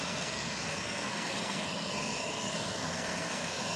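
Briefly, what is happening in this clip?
Boeing 737-800 taxiing with its CFM56-7B turbofan engines at low power.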